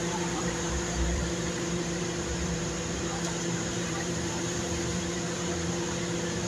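Steady mechanical hum: several held tones over an even hiss.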